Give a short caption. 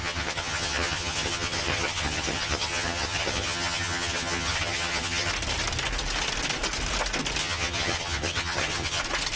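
Hail and rain pelting a car's roof and windshield: a loud, dense, steady clatter of countless small hits, heard from inside the cabin.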